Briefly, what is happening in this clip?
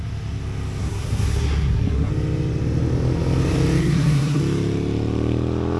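Motorcycles and cars passing one after another through a hairpin bend, their engines rising and falling in pitch as they work through the turn and accelerate away.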